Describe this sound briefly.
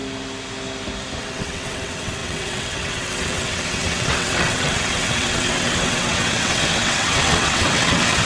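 Steam tank engine.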